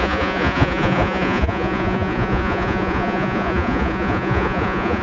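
Steady, loud vehicle and traffic noise in a gas-station lot, with one short click about one and a half seconds in.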